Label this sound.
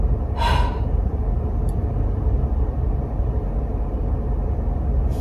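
breathing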